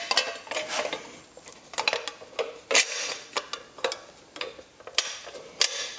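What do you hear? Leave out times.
Steel handle tubes and a bolt of a reel mower's handle assembly clinking and knocking against each other as the handle is fitted and the bolt is pushed through its holes.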